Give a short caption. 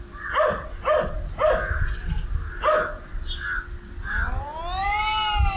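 Two domestic cats, a grey tabby and a ginger, caterwauling at each other in a territorial standoff.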